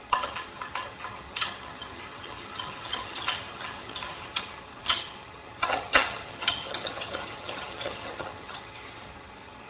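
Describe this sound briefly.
Hand ratchet clicking in short runs, with pauses between, as the bolts of a transmission bearing support are turned down with a socket on an extension bar.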